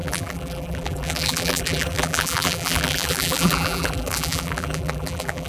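Clear plastic zip-lock bag crinkling in the hands, in irregular crackles that are busiest in the middle.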